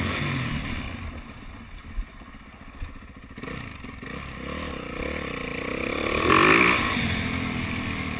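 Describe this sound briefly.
Dirt bike engine revving up and down as it rides over a rough dirt and gravel trail, with clattering and scraping from the bike over the ground.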